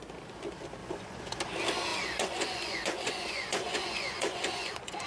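Battery-powered Nerf Swarmfire blaster firing: a motor whine that rises and falls in pitch, with four sharp snaps about two-thirds of a second apart from about two seconds in.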